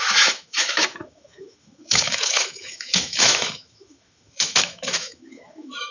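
A fresh bamboo shoot is being stripped of its sheaths by hand. First come a couple of short tearing rustles, then several sharp cracks as the layers snap away, some of them in quick pairs.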